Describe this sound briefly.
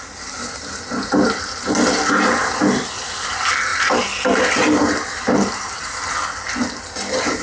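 A wooden spatula stirring salt into spiced pineapple pieces frying in oil in a non-stick pot, with irregular scraping strokes over a soft sizzle.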